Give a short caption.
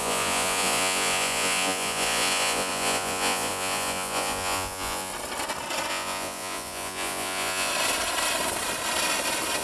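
Hand-held snow-spray stick firework burning: a steady, dense hiss of sparks with a fine crackle running through it.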